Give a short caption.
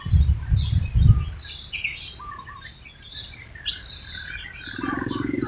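Many small birds chirping over and over.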